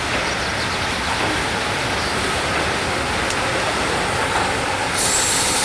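DR class 52 steam locomotive 52 8080-5 rolling slowly past with its passenger train, a steady rumble of wheels and running gear on the rails. About four and a half seconds in, a loud steam hiss starts up and carries on.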